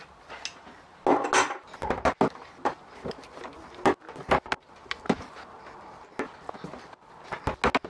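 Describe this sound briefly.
Hand-lasting a leather sneaker upper over a shoe last with lasting pliers: irregular sharp taps and clicks as the pliers' hammer face and jaws work the tacks, with a few short scrapes and rustles of the leather being pulled.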